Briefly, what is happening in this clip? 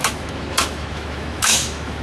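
Suppressed AR-style 5.56 rifle with a SilencerCo Hybrid suppressor fired indoors.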